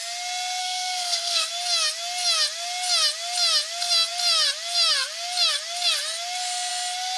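Angle grinder mounted in a jig comes up to speed with a high whine, then bogs down in pitch about twice a second as a steel bar is pushed into the spinning wheel, throwing sparks. Near the end it runs steady and unloaded.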